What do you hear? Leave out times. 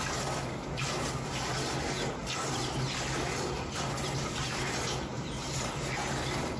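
Water buffalo being milked by hand: repeated squirts of milk hissing into a steel bucket. A low steady hum runs underneath.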